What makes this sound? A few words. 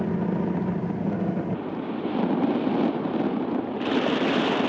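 rumble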